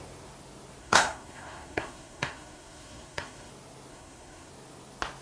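Chalk on a chalkboard: about five short, sharp taps scattered through the stretch as words are written, over a faint steady hum.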